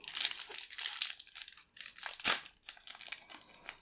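Shiny foil booster-pack wrapper of Panini Adrenalyn XL trading cards being torn open and pulled apart by hand: irregular crinkling and crackling, with one louder crackle about two and a half seconds in.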